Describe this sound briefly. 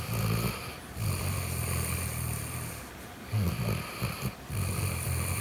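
A sleeping Weimaraner snoring.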